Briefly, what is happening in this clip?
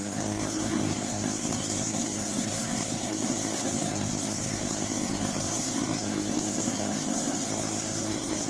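Go-kart engine held at high revs through a long burnout, with a steady high hiss from the spinning tyre scrubbing on concrete.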